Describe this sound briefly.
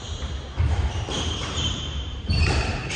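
Squash rally.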